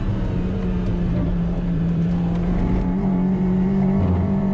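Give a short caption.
Lotus Exige 190's four-cylinder engine under hard acceleration on a hot lap, heard from inside the cabin.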